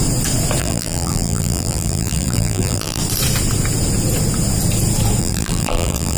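Soft clicks and taps of people eating with their hands from plates, with one sharper tap on a plate a little over five and a half seconds in, over a steady low hum.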